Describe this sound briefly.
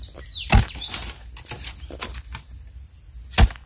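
Metal digging blade chopping into soil and roots to dig out a wild bamboo shoot.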